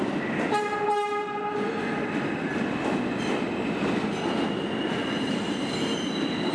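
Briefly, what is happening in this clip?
New York City subway train pulling into an underground station with a steady rumble of wheels and motors.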